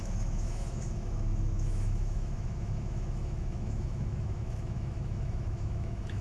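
Bus running along the road, heard from inside the saloon: a steady low engine and road rumble with a faint engine tone. A short hiss comes near the end.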